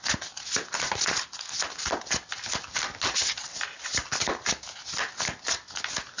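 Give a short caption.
A deck of tarot cards being shuffled by hand, overhand style.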